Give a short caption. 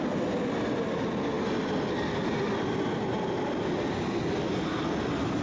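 Brussels Metro train pulling into an underground station and braking along the platform: a steady rumble of wheels on the rails, with a whine that falls slowly in pitch as the train slows.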